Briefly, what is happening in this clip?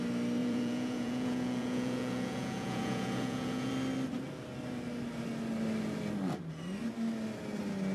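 Mini Miglia race car's A-series four-cylinder engine heard from inside the cockpit, working hard at high revs on a flying lap.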